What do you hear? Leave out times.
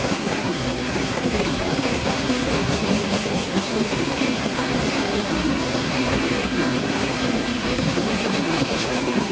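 Freight cars of a rock train rolling past close by: a steady, loud rumble of steel wheels on rail with clickety-clack over the rail joints.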